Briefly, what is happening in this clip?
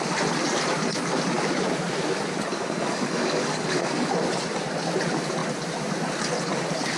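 Sea water washing and splashing steadily.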